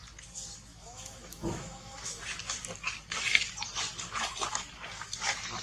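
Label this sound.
macaque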